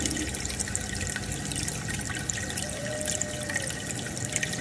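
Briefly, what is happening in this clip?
Aquarium water bubbling and trickling steadily, with air bubbles streaming up from an air line.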